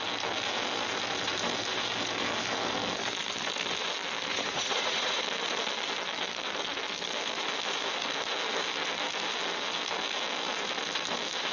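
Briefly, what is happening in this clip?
Stick-welding arc of a giant 3/4-inch Cor-Met F25 electrode burning at about 1000 amps: a loud, steady, unbroken crackle like frying.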